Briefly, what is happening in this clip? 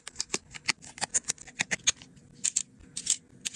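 Quick, irregular clicks and taps of small repair tools on a Samsung phone's opened back: a screwdriver on the screws of the inner cover and a plastic pry tool on the flex-cable connectors.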